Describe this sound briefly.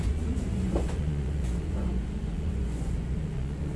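Steady low mechanical hum of a room air conditioner running, with a few faint taps over it.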